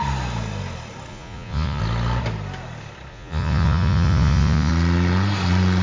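Modified off-road jeep's engine revving hard in three bursts as it climbs a rutted mud slope, the pitch rising and falling with each burst; the last and longest burst starts about three and a half seconds in.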